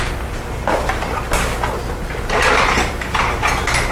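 A loose sheet of paper being handled and rustling over an artwork, in a string of short scratchy bursts, loudest about two and a half to three seconds in.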